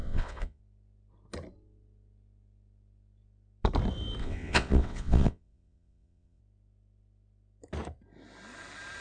Sound effects > Objects / House appliances
FOODMisc 32bF Nespresso Espresso Machine
Recording of making coffee with a Nespresso coffee maker from start to finish on a Zoom H4n Stereo